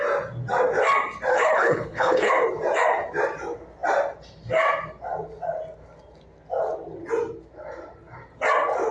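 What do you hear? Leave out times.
Shelter kennel dogs barking over and over in rapid runs of barks, with a couple of brief lulls.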